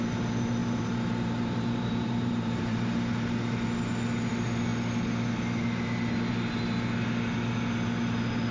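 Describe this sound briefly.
1990 Kaeser DS200 150-horsepower rotary screw air compressor running: a loud, steady mechanical hum from its electric motor and screw airend.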